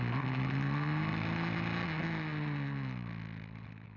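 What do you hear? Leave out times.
150cc dirt bike's single-cylinder engine at racing revs, heard close from a camera mounted on the bike.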